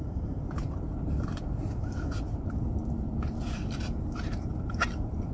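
A person biting into and chewing a Big Mac held in its cardboard box: scattered small clicks, crinkles and mouth sounds over a low steady rumble of the car cabin.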